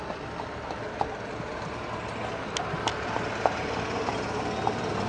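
Steady outdoor background rumble and hiss, growing slightly louder, dotted with scattered short clicks and knocks.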